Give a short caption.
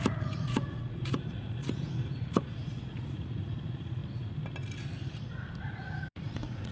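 Cleaver blade slicing through red chili peppers onto a wooden chopping board.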